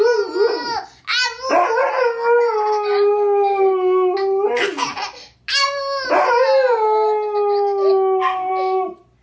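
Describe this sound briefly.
A husky howling and 'talking' in a run of long, wavering howls that slide down in pitch, broken up by shorter yips and yowls, trading back and forth with a toddler who yells and babbles back at it.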